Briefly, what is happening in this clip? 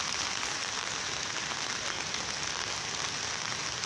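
Steady rain falling, an even hiss with scattered ticks of single drops.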